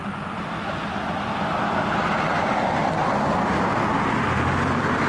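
A car driving along the road, its tyre and engine noise growing steadily louder as it approaches, loudest near the end.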